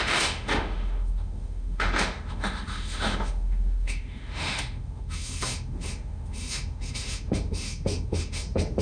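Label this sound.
paper and marker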